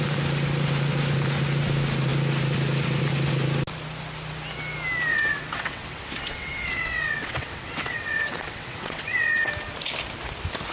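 A kitten mewing about six times in the second half, each a short, high cry falling in pitch. Before that comes a steady low hum, which stops abruptly about three and a half seconds in.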